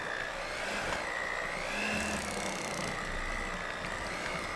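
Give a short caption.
Electric hand mixer running with its beaters in a glass bowl of cream cheese.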